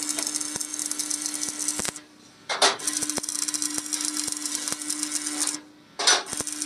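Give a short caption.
Stick (arc) welding on steel: the electrode arc crackling over a steady buzz.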